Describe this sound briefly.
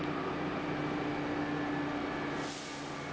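Detroit Diesel 6V71N two-stroke V6 diesel of a Flyer D901 transit bus running under way with its Allison V730D three-speed automatic, heard from inside the passenger cabin. The engine note holds steady.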